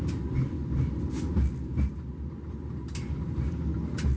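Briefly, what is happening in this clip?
A 71-134K (LM-99K) tram running along its track: a steady low rumble with frequent sharp clicks and knocks, and a faint steady tone.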